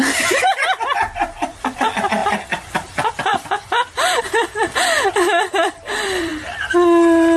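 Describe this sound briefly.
People laughing hard in quick repeated bursts.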